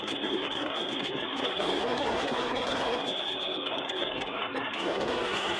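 Modified Fisher-Price Power Wheels Escalade driving on asphalt: its new electric motors and gearboxes give a loud, high steady whine over the rumble of hard plastic wheels on the road. The whine breaks off about four seconds in and picks up again a moment later.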